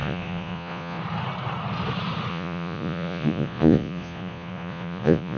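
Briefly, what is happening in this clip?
John Deere 9660 STS combine's six-cylinder diesel engine and machinery running steadily while harvesting corn, a low even drone.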